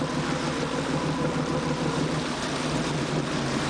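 A boat's engine running steadily at low speed, with the rush and churn of its wake behind the stern.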